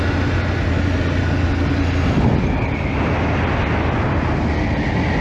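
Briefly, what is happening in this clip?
BMW GS motorcycle engine running steadily under way, with the rush of wind and road noise; the engine pitch shifts a few times as the speed changes.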